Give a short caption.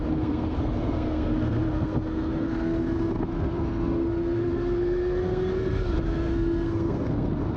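Kawasaki ZX-6R inline-four engine at high revs under hard riding, heard from on board with heavy wind rush.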